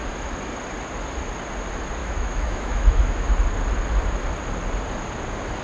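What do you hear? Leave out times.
Insects chirping in a steady, unbroken drone, with a few low rumbles underneath.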